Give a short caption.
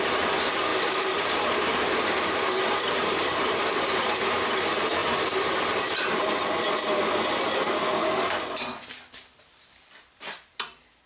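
Vertical bandsaw running, its blade cutting through a metal bar, a steady mechanical hum with blade noise.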